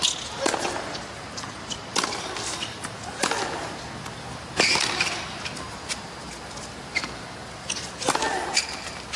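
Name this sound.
tennis rally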